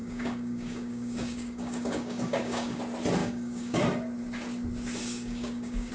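Pampered Chef electric ice cream maker running with a steady hum as its paddle churns the mix, with two short knocks about three and four seconds in.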